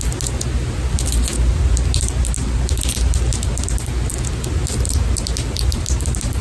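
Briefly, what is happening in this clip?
Long press-on nails tapping and clicking together.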